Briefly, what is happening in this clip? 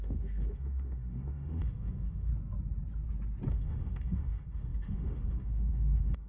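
Acura RSX driven at low speed, heard from inside the cabin: a steady low engine and road rumble with scattered sharp clicks and knocks.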